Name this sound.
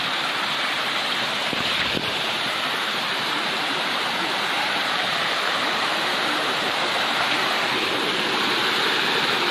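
stream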